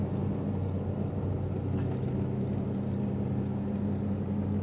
Morasko - lawn-mowing
a man mowing a lawn on a tractor. engine roar, clatter of stick and rocks hitting the blade. birds take over as soon as he leaves.